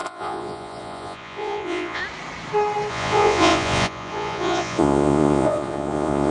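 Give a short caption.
A string of different train horns, one clip after another: short two-note toots.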